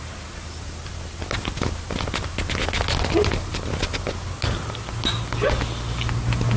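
A cat licking another cat's fur as it grooms it: a run of short irregular licking clicks and small rasps starting about one and a half seconds in.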